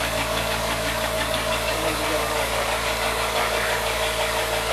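Flexible screw conveyor running steadily. Its drive motor hums as the spiral screw turns in its tube, conveying coarse powder, with a fine, even rhythmic rattle over the hum.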